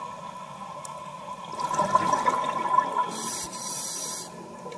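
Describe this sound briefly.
Scuba breathing heard underwater.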